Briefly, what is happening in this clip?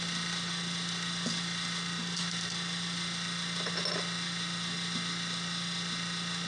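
Electric soldering iron melting solder on a small solder cross: a faint sizzle and hiss over a steady electrical hum.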